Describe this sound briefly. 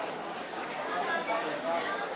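Steady babble of many people talking at once, with no single voice clear.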